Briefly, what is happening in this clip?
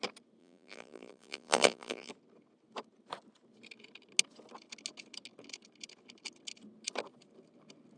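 Scattered metallic clicks, clinks and rattles of short-shifter parts and hand tools as the shifter is refitted to its base plate in the car's floor.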